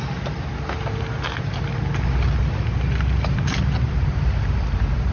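Car engine idling: a low steady rumble that grows a little louder about two seconds in, with a few light clicks over it.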